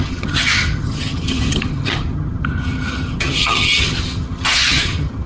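Painter's tape being handled and pressed by hand onto a motorcycle fender: a few short rustles and rubs, with one light click a little over one and a half seconds in. A faint steady hum runs underneath.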